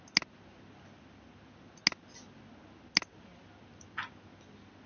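Computer mouse clicking: three sharp single clicks spaced a second or two apart, then a softer click about four seconds in.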